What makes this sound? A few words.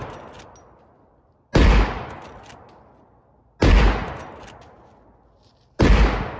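rifle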